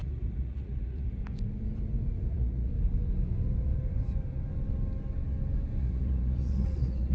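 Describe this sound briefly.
Car engine and road rumble heard from inside the cabin while driving slowly, the engine note drifting slightly up and down.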